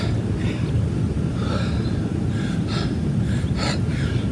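A man breathing hard and gasping for air, several heavy breaths: winded from a set of burpees and sprints.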